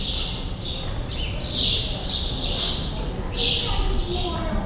Ħaġar Qim temple, Malta - sparrows under tent
Ħaġar Qim temple, Malta, the place is covered by a big tent, which protects not only the temple against erosion, but also gives shelter to many sparrows.
(SD702, DPA4060)
Il-Qrendi, Malta, 6 April 2017